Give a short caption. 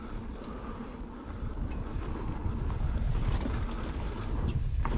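Wind rumbling over the microphone and mountain bike tyres rolling fast over a dirt trail, with a few sharp knocks and rattles from bumps.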